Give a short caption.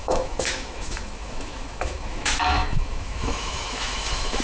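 Wooden spatula scraping and knocking against a wok as chicken and potatoes are stirred in a reducing sauce, in irregular clicks and scrapes.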